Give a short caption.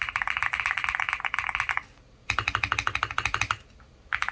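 Fast typing on a custom mechanical keyboard set up for a creamy, marbley sound: quick runs of key clacks in three bursts, with short pauses between them.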